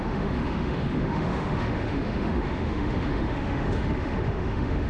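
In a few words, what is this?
train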